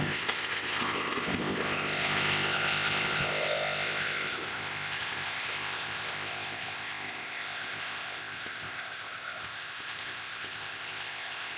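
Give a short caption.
Massey Ferguson 5425 tractor's four-cylinder diesel engine running steadily.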